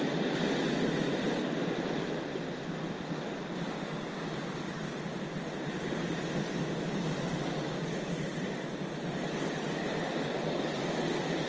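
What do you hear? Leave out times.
Sea surf breaking and washing over rocks, a steady rushing that swells and eases slowly.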